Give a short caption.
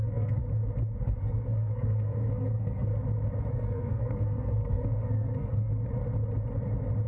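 Steady rumble of wind and road vibration picked up by a handlebar-mounted GoPro Hero 2 on a moving bicycle, with a constant low hum under it.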